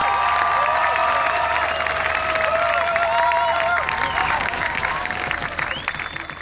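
Large audience applauding and cheering, dense clapping with many overlapping shouts and whoops, cutting off suddenly near the end.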